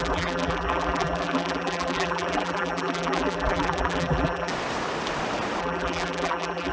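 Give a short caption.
River water running over rocks and through a shallow rapid, a steady rushing hiss.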